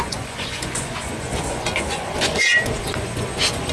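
Light clinks and scrapes of a metal tray against an aluminium cooking pot as a whole roasted duck is slid into it, with a short high squeal about halfway through.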